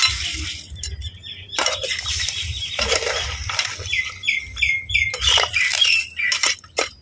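Metal spoon scraping and clinking against an aluminium pan as crab curry is stirred. A bird chirps a quick string of notes about three and a half seconds in.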